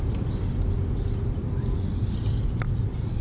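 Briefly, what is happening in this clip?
Steady low outdoor rumble.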